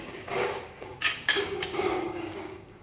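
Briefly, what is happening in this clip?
Hard plastic toy pieces clicking and clattering against each other and a plastic base as they are handled and fitted together, in a string of irregular knocks.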